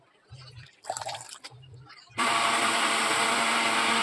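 Electric blender motor running steadily, beating eggs, switched on abruptly about two and a half seconds in.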